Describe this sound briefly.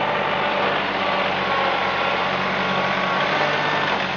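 John Deere compact tractor's diesel engine running steadily while working, with a few sharp knocks along the way.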